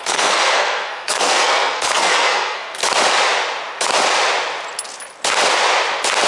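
Glock pistol fired in a steady string of about nine shots, roughly one a second, each shot echoing away before the next.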